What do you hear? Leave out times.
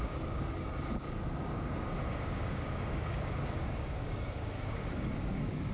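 Motorcycle engine running at a steady cruising speed, heard from a helmet-mounted camera, with a steady rush of wind and road noise under a constant engine drone.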